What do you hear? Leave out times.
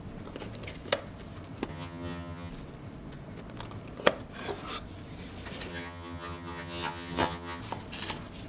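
Hands unpacking a camera box: paper, cardboard and plastic packaging rustling, with scattered light knocks and taps.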